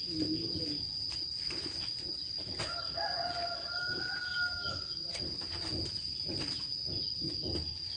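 A rooster crowing once, a call of about two and a half seconds starting about two and a half seconds in, over a steady high-pitched insect drone.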